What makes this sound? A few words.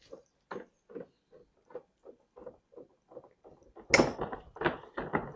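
tin snips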